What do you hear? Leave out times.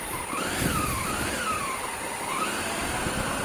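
Honda Africa Twin CRF1000L's parallel-twin engine pulling away and backing off again and again in stop-and-go traffic.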